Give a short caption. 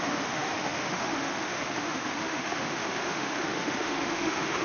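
Spring water gushing strongly out of a rocky bank and splashing over stones: a steady rushing of falling water.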